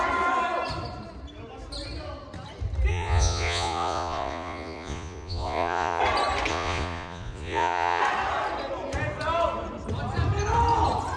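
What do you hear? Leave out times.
Players and spectators shouting and talking in a large, echoing gym during a volleyball rally, with repeated dull thuds from the ball being played and hitting the hardwood floor.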